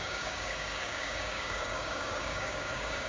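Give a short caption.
Handheld hair dryer running steadily, blowing over freshly painted wood to dry the paint. It makes an even rushing hiss with a faint motor whine.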